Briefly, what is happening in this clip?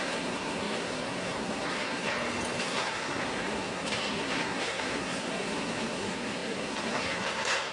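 Liebherr R944C excavator's diesel engine running steadily as it works a pile of demolition rubble.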